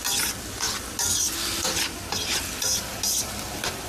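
Spatula scraping and tossing seasoned chicken pieces around a hot wok, in irregular strokes of about two a second, with the chicken sizzling as it fries.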